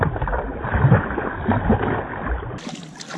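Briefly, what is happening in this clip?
Hooked bass thrashing and splashing at the water's surface beside a boat, with irregular splashes.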